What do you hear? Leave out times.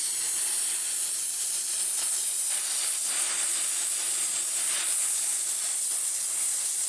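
Gas torch flame hissing steadily as it heats the joint between a copper rigid coaxial transmission line and its flange for silver soldering.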